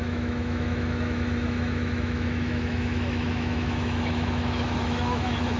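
Heavy truck diesel engine running steadily at a constant speed, a loud even hum, from the wrecker trucks rigged with cables to winch out the fallen truck.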